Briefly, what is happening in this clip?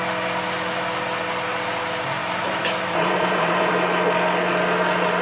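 Steady hum and fan noise from a high-power amateur radio transmitting station, broken by a few sharp clicks.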